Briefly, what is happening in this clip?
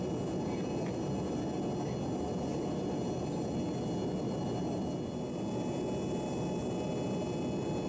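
Cabin noise of an Embraer ERJ-145 in flight: the steady roar of its rear-mounted Rolls-Royce AE 3007 turbofans and airflow, with a high, whining buzz of several steady tones over it.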